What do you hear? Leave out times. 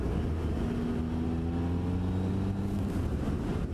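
Motorcycle engine pulling under acceleration.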